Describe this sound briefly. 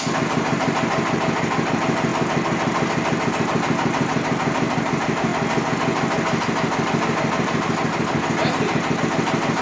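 Sawmill's engine running steadily at idle while the log is set on the carriage.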